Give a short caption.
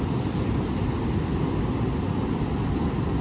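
Pacific Ocean surf breaking along the beach: a steady, low rushing noise with no let-up.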